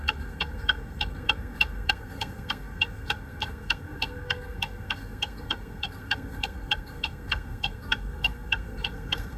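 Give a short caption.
Junghans 8-day mantel clock movement ticking at a steady, even beat as its pendulum swings, each tick a faint, sharp click from the escapement.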